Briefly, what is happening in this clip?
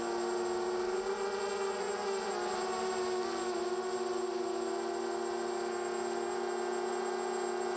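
FPV quadcopter's electric motors and propellers whining at a fairly steady pitch, heard through the drone's onboard camera.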